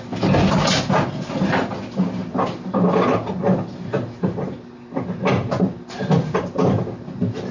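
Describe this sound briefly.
Someone rummaging through tool drawers: drawers opening and closing, with tools and parts clattering in several bursts separated by short pauses.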